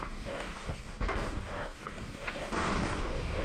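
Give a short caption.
Mountain bike rolling fast downhill over a dirt and rock trail: a steady rush of tyre and air noise with many quick knocks and rattles from the bike over bumps.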